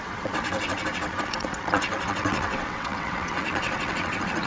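A coin scratching the coating off a paper instant lottery ticket in a steady run of quick, repeated strokes, starting about half a second in.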